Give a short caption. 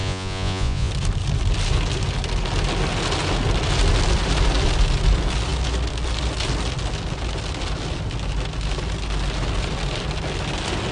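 Heavy rain drumming on a car's roof and windshield, heard from inside the car, over a low rumble.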